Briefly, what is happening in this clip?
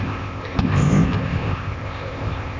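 1993 Ford F-250's non-turbo 7.3-litre IDI V8 diesel running rough, heard from inside the cab as the truck creeps along.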